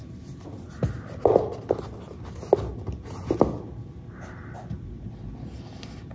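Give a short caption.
Light knocks and taps from hands fitting leather-covered dice cups into a hard-shell carrying case and closing its lid.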